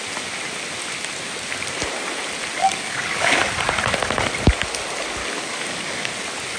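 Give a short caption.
Steady rush of a shallow river flowing over rocks, with a person splashing in the water.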